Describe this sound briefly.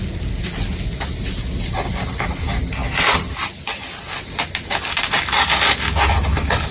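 Cardboard packaging being torn open by hand: scattered sharp rips and crinkles.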